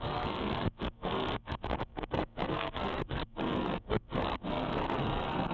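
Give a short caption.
Cikaso waterfall and the river below it: a loud, steady rushing roar of falling and running water.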